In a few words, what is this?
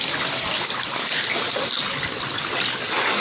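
hose spray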